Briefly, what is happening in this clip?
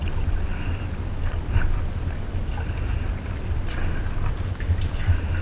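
Kayak paddle strokes in calm water: the blade dipping and pulling.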